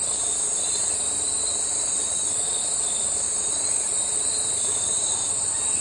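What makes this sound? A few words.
insects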